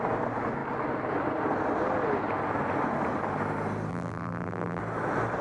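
Race convoy cars driving slowly past on the closed road, engines running, over a steady outdoor background noise.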